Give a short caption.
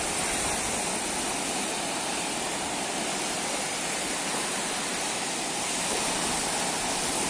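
Small waves of a calm sea washing onto a sandy beach, a steady wash of surf, with wind rumbling on the microphone.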